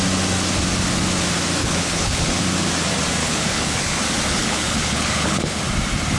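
Toyota 4WD's diesel engine running at low revs as it crawls over rock ledges, under a steady hiss, with a single knock about five and a half seconds in.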